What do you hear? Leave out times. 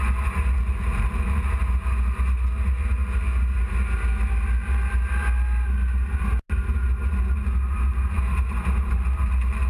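Hobby stock race truck's engine running hard around a dirt track, heard from inside the cab. It makes a loud, steady drone with a heavy low rumble and a constant rushing noise.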